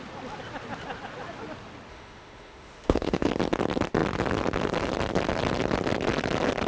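Firecrackers going off in a fast, dense crackle of sharp bangs that starts suddenly about two and a half seconds in and runs on.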